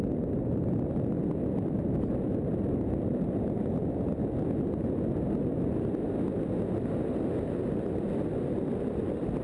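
Loud, steady wind rumble on a pole-mounted camera's microphone, from the airflow of a tandem paraglider in flight.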